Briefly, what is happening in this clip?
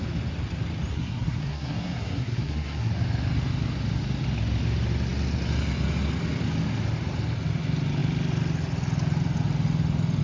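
A steady low rumble of road traffic, with the deep drone of a Lockheed C-130 Hercules four-engine turboprop passing overhead.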